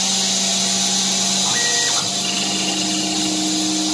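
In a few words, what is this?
lathe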